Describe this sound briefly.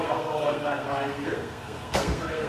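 People talking.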